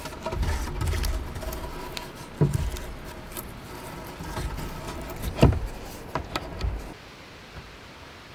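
Scattered wooden knocks and thuds of logs being handled and set in place, two louder knocks about three seconds apart, with faint rustling.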